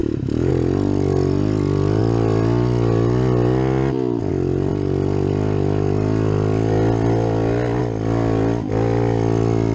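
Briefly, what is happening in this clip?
Kawasaki KLX110 pit bike's single-cylinder four-stroke engine, fitted with a 143 cc big-bore kit, running hard under throttle while being ridden. Its pitch climbs and falls.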